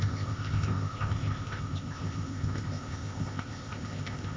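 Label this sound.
engine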